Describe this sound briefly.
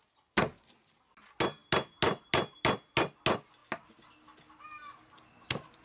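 Cleaver chopping through lemongrass stalks onto a thick wooden chopping block: a few single heavy chops.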